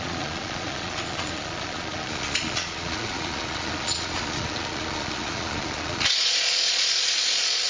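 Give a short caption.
Nissan forklift engine running steadily with a low hum.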